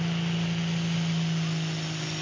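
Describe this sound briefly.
Turbocharged diesel engine of a John Deere 6030 Limited Pro Stock pulling tractor running at full power while dragging the weight sled.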